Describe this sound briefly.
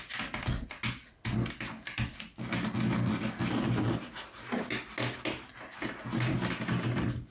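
Applicator tip of a sealer bottle dabbed and rubbed over the small resin drills of a diamond painting.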